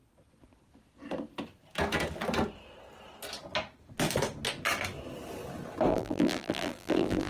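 Irregular clattering and knocking of small objects moving through a homemade Rube Goldberg machine built from cardboard tubes, ramps and toy parts. The clatter starts about two seconds in and comes in quick runs of sharp clicks and knocks.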